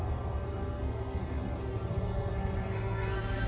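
Dark, droning film-score underscore: a steady deep hum with held tones layered above it, growing fuller toward the end.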